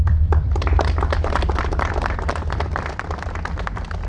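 A crowd of people applauding: dense clapping that starts just after the start and thins out toward the end.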